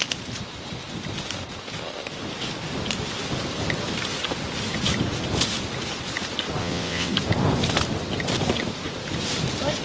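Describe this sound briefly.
Footsteps crunching and rustling through dry fallen leaves and brushy undergrowth.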